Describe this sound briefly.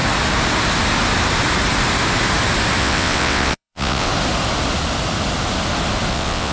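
Loud, steady roar of a waterfall and a flooded mountain river rushing over rocks.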